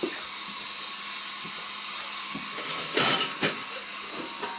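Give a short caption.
Dental operatory equipment running with a steady hiss over a low hum, while metal instruments click and clink now and then.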